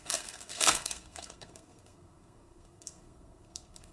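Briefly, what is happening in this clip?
Cellophane wrappers of Panini Prizm basketball card cello packs crinkling and tearing as they are opened, in irregular bursts of rustling with short pauses between.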